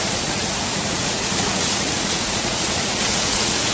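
Muddy floodwater rushing and churning in a steady, continuous rush as it overflows a weir beyond its capacity and spills across the ground.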